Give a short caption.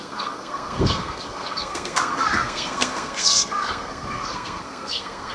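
Birds calling: a string of short chirps and downward-sliding calls, some high and brief.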